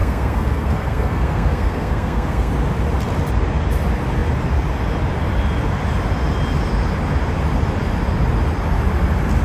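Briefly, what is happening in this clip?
Steady city traffic noise: an even low rumble with a hiss of road noise over it.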